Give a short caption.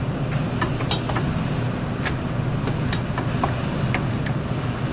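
Ratchet with a universal joint and 14 mm deep socket working on the power steering pump mounting bolts.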